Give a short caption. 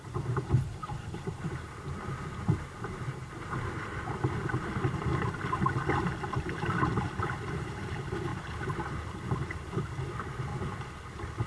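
Water rushing and lapping against the hulls of a twin-kayak sailing catamaran under way.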